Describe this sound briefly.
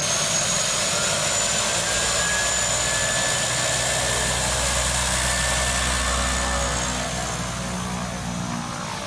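De Havilland Canada DHC-6 Twin Otter's twin PT6A turboprop engines running with the propellers turning as the plane taxis.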